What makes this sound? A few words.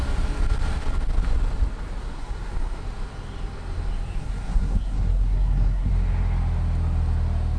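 vehicle engine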